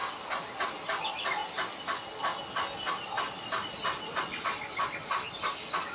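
Sound decoder of a Bachmann 009 Baldwin model steam locomotive playing a steady steam exhaust chuff, about four beats a second, through its small onboard speaker as the loco runs with a goods train.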